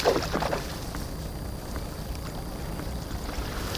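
A hooked trout splashing and thrashing at the surface of the water, briefly about half a second in, over a steady low rumble.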